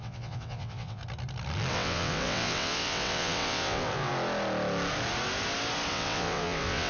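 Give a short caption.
Cammed LS V8 in a Chevy S-10 burnout truck with a choppy, pulsing idle.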